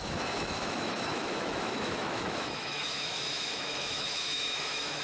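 F-35C's Pratt & Whitney F135 jet engine running on a carrier flight deck. A dense rush of noise for the first few seconds gives way, about three seconds in, to a steadier run with a high-pitched whine.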